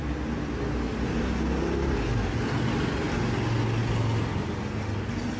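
Low engine rumble and hum of passing road traffic, swelling a little from about one and a half seconds in before easing off.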